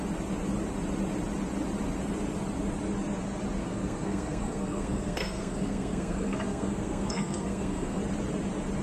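Steady, loud machinery drone with a constant low hum, as of running engine-room machinery. A couple of light metallic clinks a little past the middle as steel parts of the fuel injection pump are handled.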